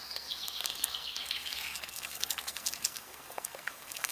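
Water splashing and trickling around hands held in a river as a brown trout is let go, with a run of small sharp drips and splashes from about two seconds in. A bird sings one falling phrase during the first two seconds.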